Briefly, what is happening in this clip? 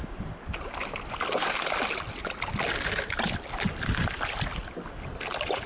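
Wind rumbling on the microphone.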